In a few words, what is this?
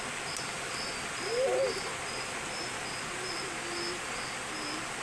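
cricket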